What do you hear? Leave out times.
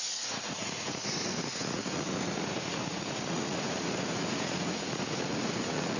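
Homemade high-voltage corona motor running: a loud, steady hiss of corona discharge with a low buzz underneath.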